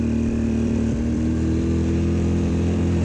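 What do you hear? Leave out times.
Linhai 300 ATV engine running while riding, its pitch rising and falling as the throttle is opened and eased.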